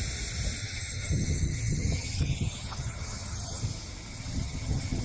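Steady hissing of steam from a narrow-gauge forestry steam locomotive, over a low uneven rumble.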